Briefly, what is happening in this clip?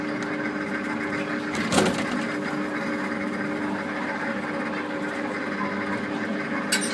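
Suspended ride car running along its overhead steel rail.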